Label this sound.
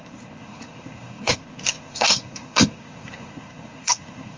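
trading cards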